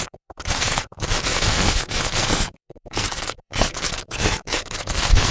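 Soundtrack hiss and static that keeps cutting in and out abruptly, with one short low thump near the end. No aircraft engine or other clear source stands out.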